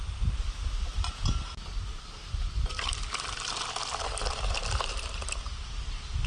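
Thin sauce with chopped garlic and chilli poured from a wok into a glass bowl, splashing for about two and a half seconds starting about two and a half seconds in. A couple of sharp clinks come first, about a second in.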